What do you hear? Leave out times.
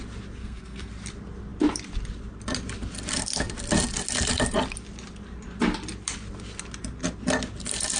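Pliers clinking on a steel electric-motor stator as copper windings are pried and pulled out of its slots: many sharp metal clicks and knocks.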